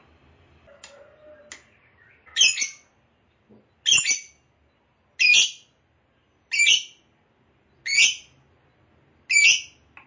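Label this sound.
lovebird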